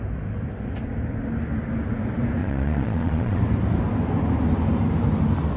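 Steady low rumble of a vehicle engine running nearby, with general street traffic noise.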